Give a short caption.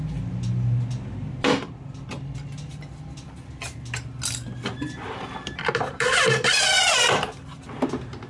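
A wooden drawer rolling open and shut on three-stage ball-bearing drawer slides.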